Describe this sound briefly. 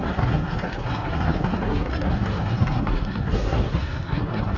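Narrow-gauge 2-8-2 steam locomotive River Mite running along the line, a steady rumble of the engine and wheels on the rails.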